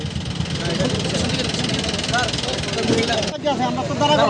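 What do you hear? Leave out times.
A vehicle engine idling with a fast, even throb under the voices of a crowd.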